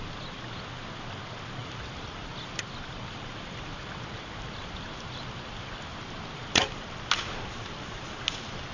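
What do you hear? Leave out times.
A compound bow shot at a deer: a sharp snap as the bow is released.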